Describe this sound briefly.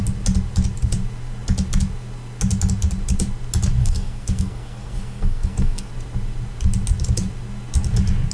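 Typing on a computer keyboard: an irregular run of quick key clicks with short pauses between words.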